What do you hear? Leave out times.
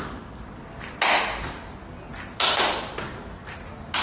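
Hand claps and the smack of a rugby ball caught in both hands, in a repeating clap-catch drill.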